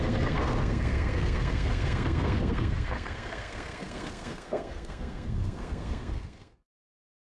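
Wind buffeting the action camera's microphone as a mountain bike rolls down a dirt singletrack, with tyre noise and rattling from the bike. The rumble eases about two and a half seconds in, leaving scattered clicks and rattles, and everything stops abruptly about six and a half seconds in.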